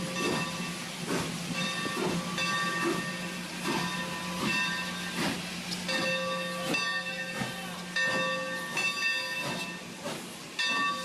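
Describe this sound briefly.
Santa Fe 3751, a 4-8-4 steam locomotive, moving off slowly with steam hissing.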